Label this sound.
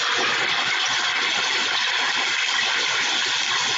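lava flow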